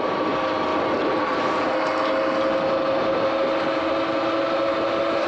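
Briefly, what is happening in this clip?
Sur-Ron X electric dirt bike's motor whine at cruising speed over a steady rush of wind and tyres on a wet road.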